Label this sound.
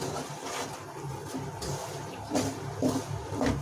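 spatula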